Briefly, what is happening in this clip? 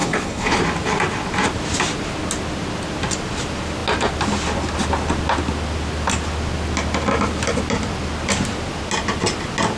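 Irregular light clicks and ticks of a small precision screwdriver turning tiny 2.5 mm metal screws into the pillars of a Raspberry Pi add-on board, with small handling knocks from the board.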